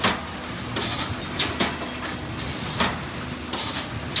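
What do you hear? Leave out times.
Hinge joint field fence weaving machine running.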